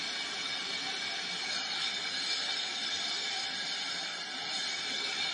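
Hand-held gas brazing torch burning steadily with an even hiss, its flame heating a copper refrigerator tube joint while silver-bearing, flux-coated brazing rod is fed in.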